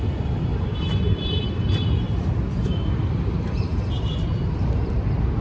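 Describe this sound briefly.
City ambience: a steady low rumble of distant traffic, with short bird chirps now and then.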